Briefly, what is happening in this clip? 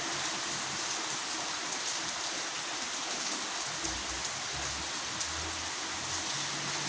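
Heavy rain falling steadily onto a flooded street and wet pavement, an even hiss.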